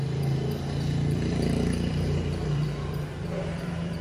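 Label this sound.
hum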